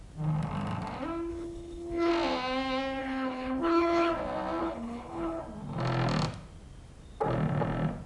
Mladinska, Maribor, Slovenia - late night creaky lullaby for cricket/16
cricket outside, exercising creaking with wooden doors inside